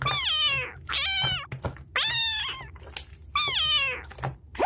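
Cats meowing: a string of about four drawn-out meows, each falling in pitch, then from about four and a half seconds in shorter calls that rise sharply and then sag. Sharp clicks fall between the calls.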